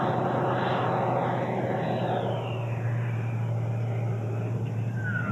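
Large RC jet model's JETFAN-120 PRO electric ducted fan running at high power on a fly-past, a dense rushing whine. About halfway through its pitch slides down and it gets a little quieter as the jet passes.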